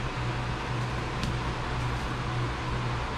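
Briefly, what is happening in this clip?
Steady mechanical whir: a low hum under an even hiss, unchanged throughout.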